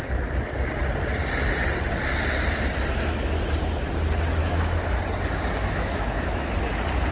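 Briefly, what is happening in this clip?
Wind buffeting a phone microphone, a steady low rumble with no clear tones.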